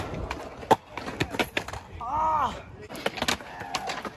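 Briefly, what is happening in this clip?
Skateboard wheels rolling on smooth concrete, with many sharp clacks of boards popping, landing and slapping the ground.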